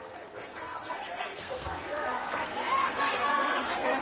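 People's voices talking over background chatter, growing louder in the second half.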